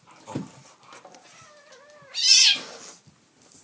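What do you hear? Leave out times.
Bengal kitten crying out during a rough play fight.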